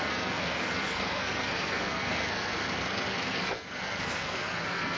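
Limousine engine idling under a steady hiss. There is a brief drop in the sound a little before four seconds.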